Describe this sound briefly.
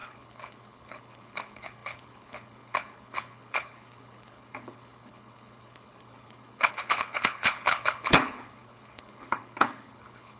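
Rubik's cube layers clicking as they are turned by hand.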